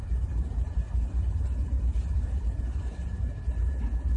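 A steady low rumble of machinery running in the background.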